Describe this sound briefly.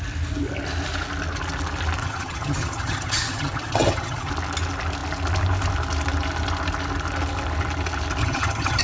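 Tofu and minced meat sauce simmering in a stainless steel pot, a steady low bubbling and hum.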